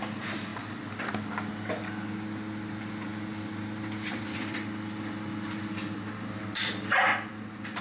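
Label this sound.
handling noise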